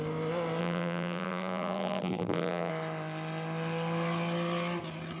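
Motorcycle engine accelerating, its pitch climbing, dropping sharply at a gear change about two and a half seconds in, then climbing again before dying away near the end.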